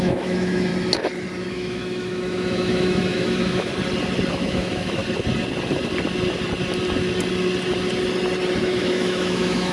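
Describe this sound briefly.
A steady mechanical hum with a constant low tone and an even hiss, like a motor running.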